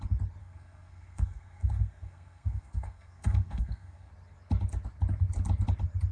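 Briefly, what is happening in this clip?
Typing on a computer keyboard: short runs of keystrokes separated by brief pauses.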